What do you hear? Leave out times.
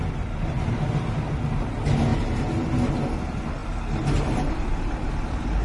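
Engine of a sanitation truck fitted with a front snowplow, running as the truck moves slowly along a snowy street.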